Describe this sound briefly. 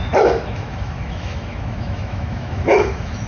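A dog barking: nine single, sharp barks at uneven intervals.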